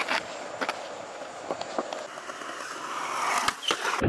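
Skateboard wheels rolling on rough concrete, with sharp clacks of the board popping and landing: a cluster at the start, a few single ones, and two loud ones near the end. The rolling swells in the seconds before those last clacks.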